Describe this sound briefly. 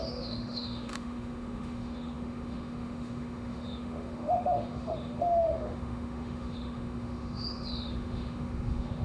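White-winged doves cooing in courtship.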